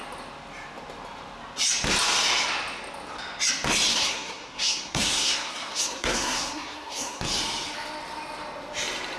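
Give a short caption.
Boxing-glove punches landing on a hanging heavy bag, sharp thuds with room echo.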